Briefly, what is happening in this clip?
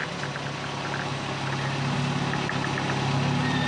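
Engines of modified Suzuki Vitara 4x4s on big mud tyres revving hard under load as they climb a mud track.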